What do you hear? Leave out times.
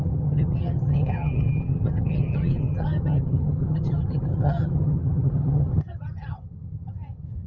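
Road and engine noise inside a moving car's cabin: a steady low rumble under a woman's voice.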